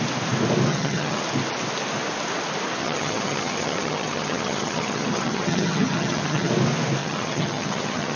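Steady heavy rain hiss, with two rolls of thunder: one at the start and another about five and a half seconds in, each low and lasting a couple of seconds.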